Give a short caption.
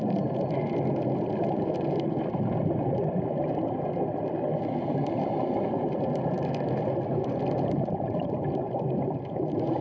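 Muffled underwater sound picked up inside a sealed camera housing.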